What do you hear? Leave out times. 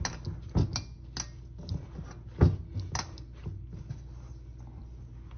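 Gloved hands mixing and kneading a flour-and-water dough in a stainless steel mixing bowl.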